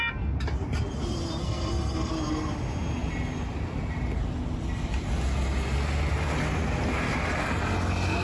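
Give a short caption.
A bilevel passenger train passes a level crossing, its wheels clattering over the rails with a few heavy knocks, while the crossing's warning bell rings steadily.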